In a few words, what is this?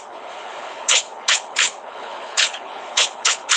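screen taps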